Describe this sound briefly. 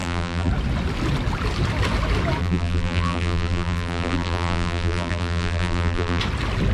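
Steady wind rumbling on the microphone over the wash of sea water, with no distinct events.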